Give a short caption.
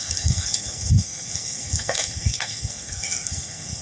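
Gloved hands pressing dry fibre and soil around coleus cuttings in a hanging basket.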